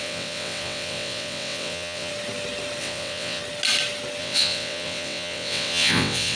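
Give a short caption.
Metal kitchen tongs clinking against a stainless-steel strainer bowl and a frying pan as spaghetti is lifted and tossed into the sauce.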